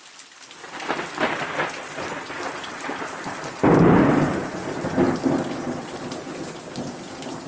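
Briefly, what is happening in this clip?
Steady rain falling on leafy trees.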